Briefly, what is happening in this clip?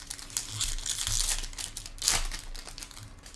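A foil trading-card pack wrapper being torn open and crinkled.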